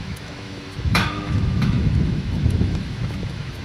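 Outdoor wind buffeting the microphone as an uneven low rumble, with one sharp metallic click about a second in and a fainter one shortly after.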